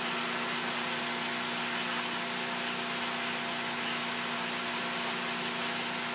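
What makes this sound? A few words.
lathe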